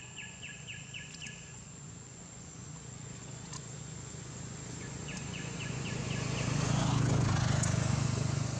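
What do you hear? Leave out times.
Outdoor ambience.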